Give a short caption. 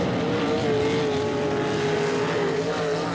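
Engines of several non-winged sprint cars running on a dirt oval, their pitch rising and falling as the cars circle.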